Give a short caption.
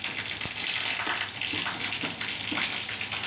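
Hot oil left over from frying rui fish, sizzling steadily in a frying pan with small crackles and a few louder pops from the fried bits still in it.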